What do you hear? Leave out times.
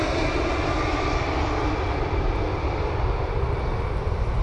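Boeing 747-400 jet engines on landing approach. Their whine glides down in pitch as the jet passes.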